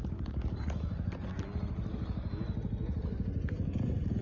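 A dirt bike engine running steadily, a fast low pulsing rumble that swells briefly about three and a half seconds in, with a few light handling clicks.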